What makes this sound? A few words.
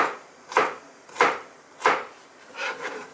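knife chopping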